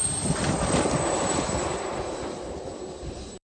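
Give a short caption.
Small gas turbine of a Tomahawk Aviation Futura 2.5 m RC jet whining as the jet lands and rolls out along the strip.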